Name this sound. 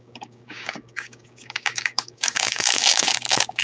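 card pack wrapper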